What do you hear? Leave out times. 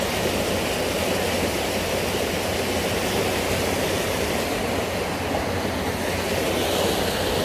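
Steady rushing of river water where a fast white current pours into a pool.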